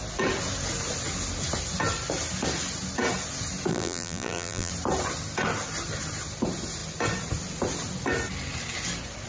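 Wooden spatula stir-frying lotus root slices in a stainless steel frying pan: sharp knocks and scrapes against the metal about once or twice a second over a steady sizzle, stopping about a second before the end.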